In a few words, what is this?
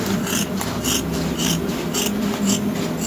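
scissors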